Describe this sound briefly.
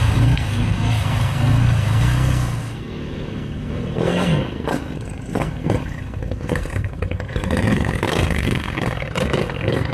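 Quad bike (ATV) engine revving in bursts, its pitch climbing and dropping again and again, with scattered sharp knocks and clatters.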